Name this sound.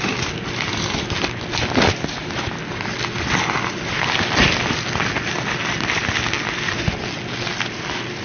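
packing wrap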